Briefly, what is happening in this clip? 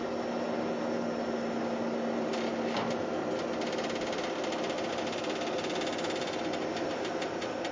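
Old hand-cranked corn sheller being turned, giving a fast, steady mechanical rattle.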